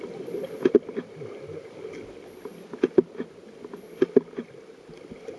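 Underwater ambience picked up by a submerged camera: a steady muffled rush of water with sharp clicks, several in quick pairs, about a second in, at three seconds and again past four seconds.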